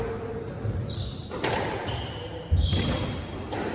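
Squash rally: a squash ball struck by rackets and hitting the court walls, several sharp hits with the loudest a little under three seconds in, and short squeaks of shoes on the court floor between them.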